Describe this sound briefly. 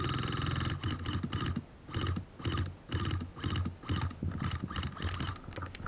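Rustling and knocking from a body-worn action camera and gear during walking.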